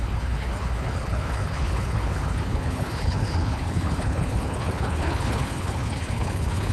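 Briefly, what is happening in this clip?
Tractor diesel engines running at low speed as tractors drive past one after another, a large Ford 8630 among them.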